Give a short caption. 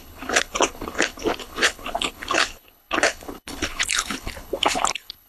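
Close-miked eating sounds of a burger: crisp crunching bites and wet chewing in quick clusters. They are broken a few times by short, abrupt silences.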